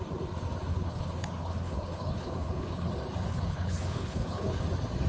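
A steady low engine hum with a faint rumble of wind on the microphone.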